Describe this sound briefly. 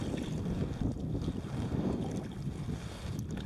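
Wind buffeting the microphone in a steady low rumble, with water splashing and lapping against a kayak's hull at irregular moments as it moves over rippled sea.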